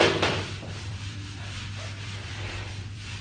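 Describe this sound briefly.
Whiteboard eraser wiping marker off a whiteboard: a steady scrubbing rub.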